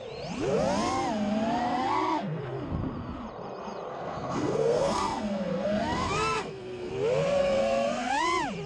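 Armattan Rooster FPV freestyle quadcopter on a 4S battery, its brushless motors and propellers whining as heard from its onboard camera. The pitch climbs and falls with throttle, with three big punches peaking about half a second in, about four and a half seconds in and near the end.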